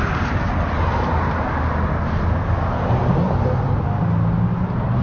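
Steady low rumble of road traffic, with a wavering engine hum.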